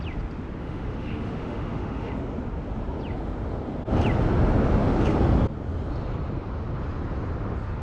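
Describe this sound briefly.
Street ambience with traffic and wind on the microphone.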